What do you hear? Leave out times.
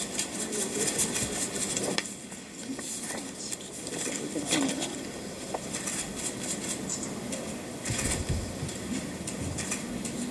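Low background chatter of a roomful of people, with many scattered sharp clicks of press camera shutters.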